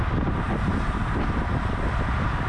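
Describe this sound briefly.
Wind rushing hard over the microphone of a road bike at racing speed, with a steady high hum running underneath.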